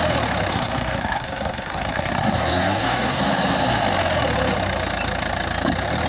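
Mahindra 575 DI tractor's four-cylinder diesel engine running steadily, its note rising and falling a little, with a couple of short sharp clicks.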